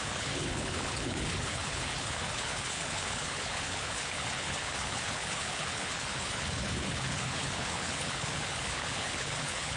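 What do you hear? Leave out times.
Heavy rain falling steadily.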